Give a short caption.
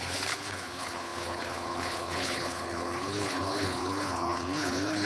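Petrol brush cutter running as it cuts grass and weeds, its engine pitch rising and falling over and over as the throttle is worked.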